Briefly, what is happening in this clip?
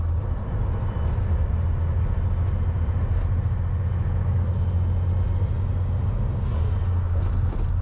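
Tractor-trailer's diesel engine and tyre noise droning steadily inside the cab while cruising at highway speed.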